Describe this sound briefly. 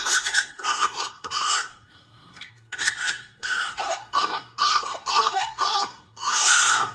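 A baby laughing in repeated high, squealing bursts.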